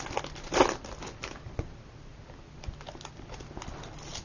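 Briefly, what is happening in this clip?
Wrapper of a Topps baseball card silver pack crinkling and tearing as it is worked open by hand, in irregular crackly bursts.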